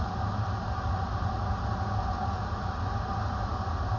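Fume cupboard extraction fan running steadily: a noisy, even low rumble with a faint hum over it.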